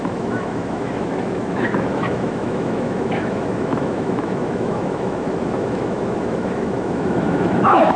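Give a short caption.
Large tennis-stadium crowd murmuring steadily between points.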